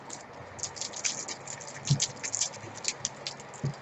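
Thin clear plastic packaging crinkling and crackling in faint, irregular little clicks as a makeup brush is worked out of its sleeve by hand.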